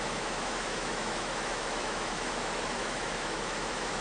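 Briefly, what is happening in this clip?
Steady rushing hiss of water churning in a ship's wake, with no change in level.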